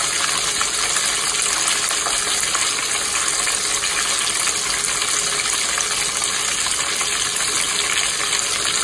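Whole doves deep-frying in hot oil in a pot: a steady sizzle with faint crackles scattered through it.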